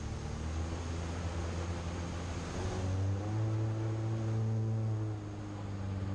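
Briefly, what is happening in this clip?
Jet ski engine running under way on the water.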